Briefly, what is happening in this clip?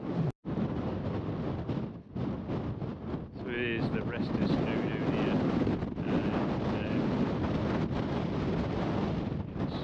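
Strong wind buffeting the camera microphone in loud, gusty, rumbling surges on an exposed mountain summit.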